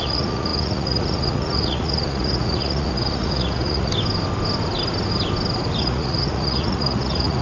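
Insects chirping steadily in a high, regular pulsing trill, with short falling chirps at irregular intervals over a low steady background hum.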